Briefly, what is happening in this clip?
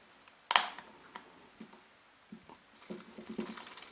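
Small plastic clicks and light creaking from the body shell of a PIKO EU07 H0 model locomotive as fingers squeeze and work at it, trying to ease the tight-fitting shell off the chassis.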